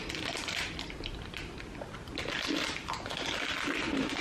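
Plastic candy wrapper crinkling and crackling as it is handled and folded: a short spell of crackles at the start, then a longer one of about two seconds from around the middle.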